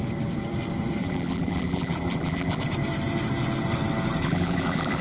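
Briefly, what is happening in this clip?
Brushless electric motor of a 1 m radio-controlled model cruiser running at steady speed, a steady whine with several tones over a rush of water, getting a little louder as the boat comes closer.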